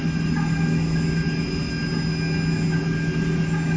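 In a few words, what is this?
CNC milling machine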